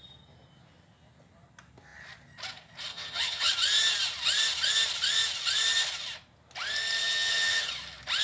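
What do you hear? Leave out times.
A toy-grade 1/10 RC car's electric drive motor and gears whine as the throttle is tested with the rear wheel spinning in the air. There are several short spin-ups that rise in pitch.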